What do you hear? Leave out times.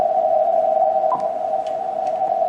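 Icom HF transceiver receiving Morse code (CW) on the 40-metre band: several overlapping keyed tones at nearly the same high pitch, with hiss and static crackles.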